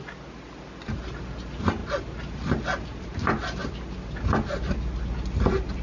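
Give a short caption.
Chef's knife chopping on a wooden cutting board.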